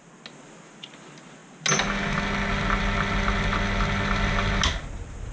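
Proxxon PD 250/e mini lathe switched on about one and a half seconds in. Its motor and gear train run at a steady pitch for about three seconds, then stop suddenly: one of the repeated spindle runs of a single-point threading job. A few faint clicks from the handwheels come before it.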